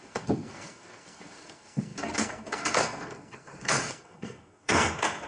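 A door being opened and closed: a series of knocks and thuds, the loudest a sharp bang about four and a half seconds in.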